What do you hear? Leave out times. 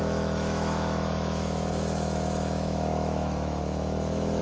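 Small gas pressure washer engine being pull-started: a few pulls on the cord.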